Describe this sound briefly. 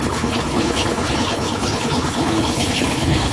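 A small motor, most likely the boat's engine, running steadily at a constant low speed.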